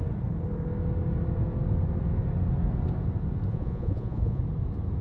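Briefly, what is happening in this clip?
2021 Kia Sorento's 2.5-litre turbocharged four-cylinder engine pulling at full throttle, heard from inside the cabin over loud road and tyre rumble, its note rising with speed.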